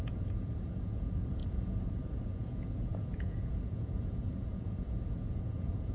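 Steady low rumble of cabin background noise inside a stationary electric SUV, with a few faint clicks.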